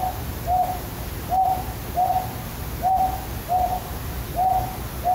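A cuckoo, which the Korean title calls a mountain cuckoo (산뻐꾸기), calling in the night. It gives a low two-note hoot, repeated four times at an even pace.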